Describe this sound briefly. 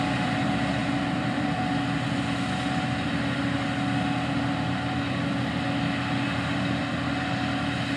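Combine harvester and grain-cart tractor engines running steadily under load, with a few steady whining tones over the drone.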